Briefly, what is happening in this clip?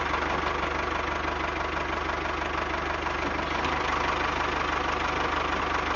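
Engine running steadily with a knocking beat.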